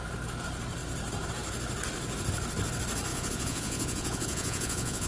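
Chameleon Color Tones colored pencil shading lightly on paper: a faint, soft scratching of quick repeated strokes that grows a little louder from about halfway.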